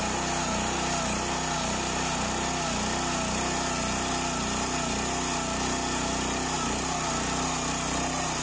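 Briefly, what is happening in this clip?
Small engine of a walk-behind rotary tiller running steadily under load while its tines churn through the soil.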